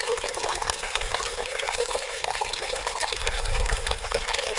Mayres, France - Stream
We are searching an old abandoned mine. We didn't find it. From a completely collapsed area, a small stream gushes.